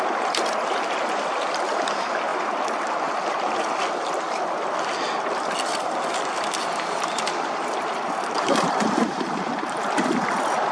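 Steady rush of river current moving past the boat, with a few faint clicks and a couple of brief louder sounds about eight and a half and nine and a half seconds in.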